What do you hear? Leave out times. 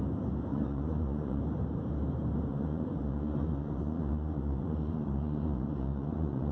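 Steady roar of engine and airflow noise inside the cabin of an Airbus A321 climbing after takeoff.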